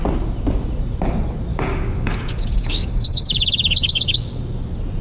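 A songbird twittering: a loud, rapid run of high chirps lasting nearly two seconds from about halfway through. It is preceded by a few single short, sharp sounds about half a second apart.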